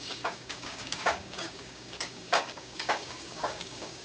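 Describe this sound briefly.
Stainless-steel chopsticks clicking and clinking against plates and bowls in irregular runs of sharp ticks as food is picked up, with eating and chewing between.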